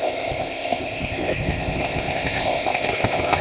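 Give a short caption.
Underwater sound of a scuba dive picked up through a camera housing.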